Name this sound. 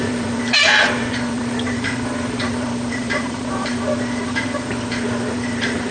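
cat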